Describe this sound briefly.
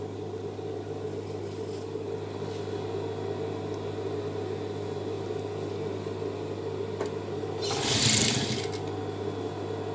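Industrial sewing machine's motor humming steadily.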